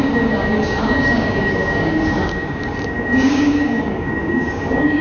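Escalator running: a steady mechanical rumble with a constant high-pitched whine and a slow, regular rise and fall underneath.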